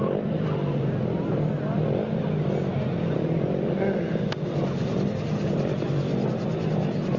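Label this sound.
motorcycle engine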